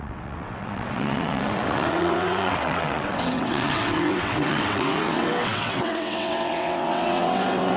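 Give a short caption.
Cars accelerating hard past one after another, the first a Chevrolet Camaro.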